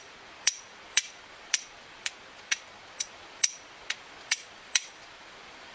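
Flint and steel striking: about eleven sharp metallic clicks, roughly two a second, stopping about four and a half seconds in. The strikes are throwing sparks onto char cloth to catch a fire.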